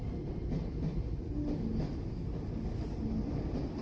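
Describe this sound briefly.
Electric train running through a station at speed: a loud, steady rush and rumble of wheels on the rails, with a few faint clicks over the rail joints.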